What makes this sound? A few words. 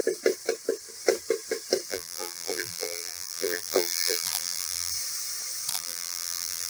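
frying pot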